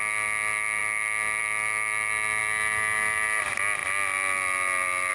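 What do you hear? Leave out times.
Racing hydroplane's outboard engine running flat out: a loud, high-pitched engine note that holds steady.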